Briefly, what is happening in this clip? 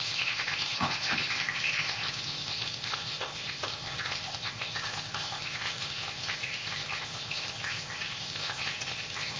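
Eggs for an omelette frying with a steady sizzle in a frying pan with no oil.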